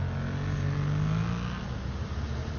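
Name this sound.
motorcycle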